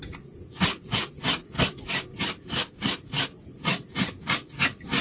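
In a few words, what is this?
spoon stirring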